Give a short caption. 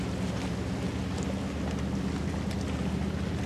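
Boat engine running with a steady low drone, mixed with wind on the microphone.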